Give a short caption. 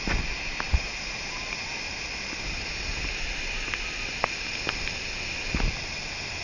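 Steady rushing hiss of river water pouring over a low-head dam, with scattered sharp clicks.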